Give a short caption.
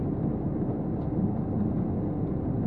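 Running noise of a JR Shikoku 2700 series diesel limited express train heard from inside the car: steady rumble of wheels on rail under the diesel engine's drone, with a few short rail clicks.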